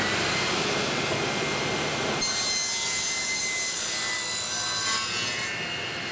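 Festool TKS 80 table saw running at speed, cutting through an MDF panel. The cut starts a couple of seconds in and is louder and hissier for about three seconds, then the blade runs free again with a steady whine.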